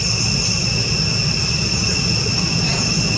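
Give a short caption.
Steady high-pitched drone of insects, one unbroken tone with a fainter higher overtone.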